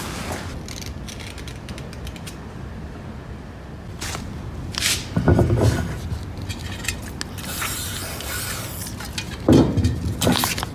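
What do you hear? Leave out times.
Sanding.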